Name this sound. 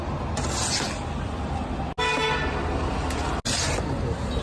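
street traffic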